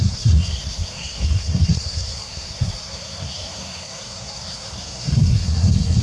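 Wind buffeting the microphone in uneven gusts, heaviest near the end, over a steady high drone of insects and a few faint bird chirps.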